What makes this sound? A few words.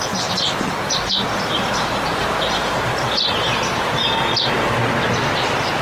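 rooster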